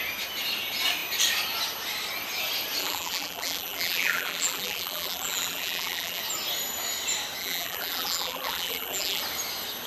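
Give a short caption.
Small songbirds chirping: scattered thin high chirps and quick down-slurred calls, some close together, over a steady background hiss.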